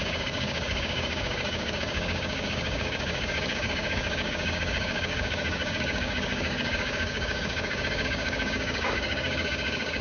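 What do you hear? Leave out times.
Ford engine running steadily in its engine bay, heard up close, with a steady high whine over the running.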